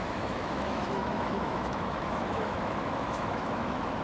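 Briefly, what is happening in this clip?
Steady city traffic noise: cars driving across a paved square, an even wash of sound with no single event standing out.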